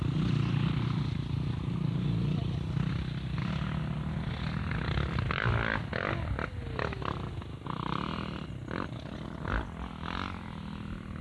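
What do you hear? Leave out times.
Toyota Prado four-wheel drive on the move over sand and rough track.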